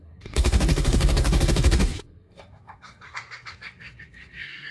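A loud, fast rattle of evenly spaced bangs, more than ten a second, lasting about a second and a half, like a burst of machine-gun fire. It is followed by a quieter run of quick clicks and high squawk-like calls.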